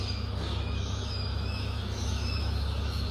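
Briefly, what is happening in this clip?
Steady low background hum with faint, high chirping over it.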